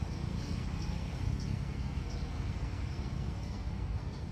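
Engine of a railway track-maintenance machine running steadily as it creeps along the track, with short bird chirps scattered over it.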